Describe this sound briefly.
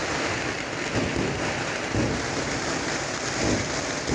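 A long string of firecrackers going off in a dense, continuous crackle of small bangs.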